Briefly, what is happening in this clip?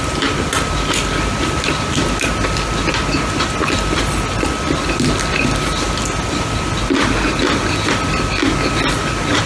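Close-miked chewing of a mouthful of burger: soft, irregular wet mouth clicks and smacks.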